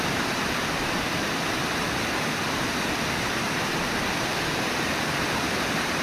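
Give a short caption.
Steady rushing of river water, an even hiss with no distinct splashes or calls.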